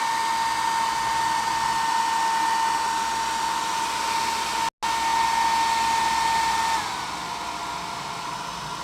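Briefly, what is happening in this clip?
Havells HD3101 handheld hair dryer running with a steady whirring blow.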